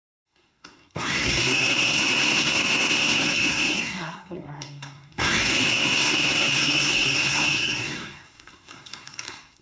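Small electric food chopper grinding dried roasted chillies into powder in two bursts of about three seconds each. Its motor whines up to speed at the start of each burst and winds down as it stops.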